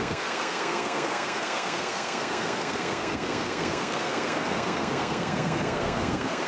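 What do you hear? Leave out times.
Hurricane-force wind and rain, a loud steady rush with gusts buffeting the microphone. The sound shifts abruptly a few times where the footage cuts between shots.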